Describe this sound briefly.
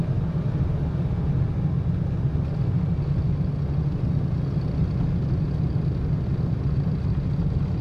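Beech 18's twin radial engines and airframe heard inside the cockpit through a landing.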